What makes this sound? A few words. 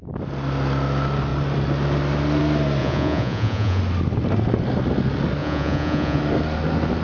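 ATV engine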